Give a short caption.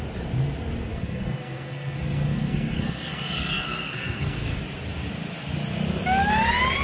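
Low, steady rumble of road traffic.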